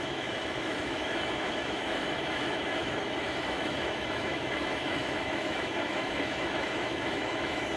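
MAPP gas hand torch burning with a steady hiss, its flame held on a spot of a steel AK receiver to temper it.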